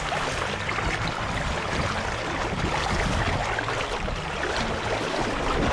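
Shallow river current rushing over stones, mixed with wind buffeting the microphone in an uneven low rumble.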